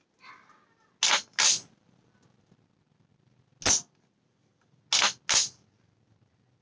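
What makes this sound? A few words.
airsoft rifle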